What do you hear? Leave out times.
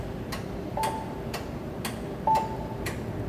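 Polara Navigator accessible pedestrian signal push-button sounding a custom chirping-tick locate tone while the signal shows don't walk.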